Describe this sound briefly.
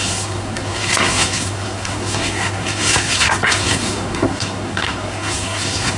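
Pages of a small printed paper booklet being turned one after another, each turn a short papery rustle, irregularly spaced, over a steady low hum.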